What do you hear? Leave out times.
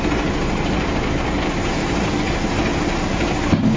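Truck's diesel engine running steadily.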